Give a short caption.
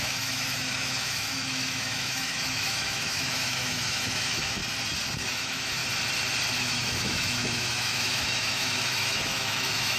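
Two tractors and a trailed forage harvester picking up and chopping grass silage, with a steady engine drone under a whirring rush from the harvester. It grows gradually louder as the machines come closer.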